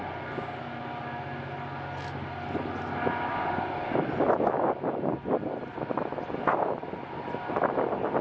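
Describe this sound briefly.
EMD SD39 diesel locomotive hauling a container freight train, its engine a steady low drone with a higher whine above it, growing a little louder as the train approaches.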